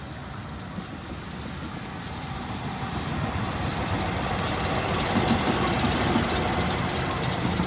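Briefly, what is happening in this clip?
Diesel locomotive passing close by.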